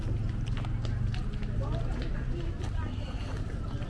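Street ambience: distant voices chattering indistinctly, with scattered footsteps and sharp clicks over a low steady rumble.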